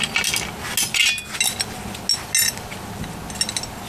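Sharp metal clinks and clicks of a wrench and bolt hardware as a rusty brake stay bar is unbolted and lifted off a motorcycle swing arm, several in the first couple of seconds and then fainter.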